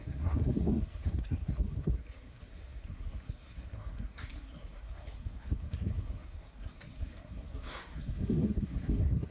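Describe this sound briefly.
Hoofbeats of a saddled mustang walking over soft, sandy corral dirt, a steady run of dull low thuds.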